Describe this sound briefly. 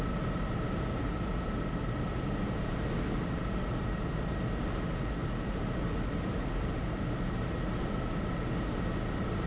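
Helicopter in flight: a loud, steady drone of rotor and engine with a constant high whine running over it.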